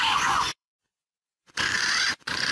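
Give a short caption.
Green pigeon (punai) calls from a bird-lure recording: warbling, gliding whistled notes.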